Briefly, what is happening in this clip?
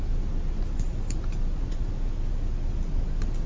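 Summer woodland ambience heard from inside a tent: a steady low rumble under irregular, faint, high clicks and ticks.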